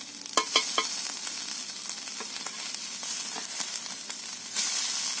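Small whole fish sizzling in oil on a flat iron pan while a metal spatula scrapes and clinks against the pan, turning them. There are three sharp clinks about half a second in.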